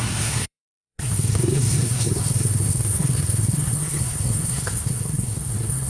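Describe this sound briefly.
Steady low engine-like hum running throughout, with a constant high hiss above it.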